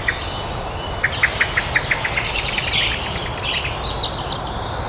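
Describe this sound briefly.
Songbirds chirping and whistling throughout.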